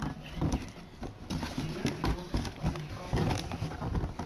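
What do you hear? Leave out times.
A cardboard box being handled and opened: rough handling noise with several sharp knocks.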